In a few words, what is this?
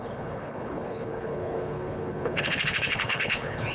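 magpie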